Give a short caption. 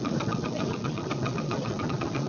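Miniature passenger-carrying steam locomotives running on a garden railway: a fast, even beat of exhaust and wheels on the track, with steam hissing.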